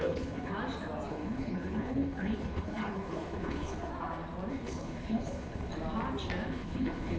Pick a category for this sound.
Soundscapes > Urban